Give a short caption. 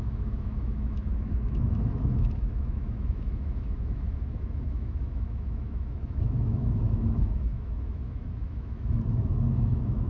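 A car driving along a road.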